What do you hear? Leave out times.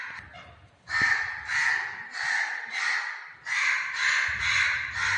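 Crows cawing loudly and repeatedly.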